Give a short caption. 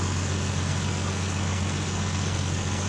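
Plymouth Valiant's 225 slant six engine running steadily at idle, freshly cold-started after months of storage.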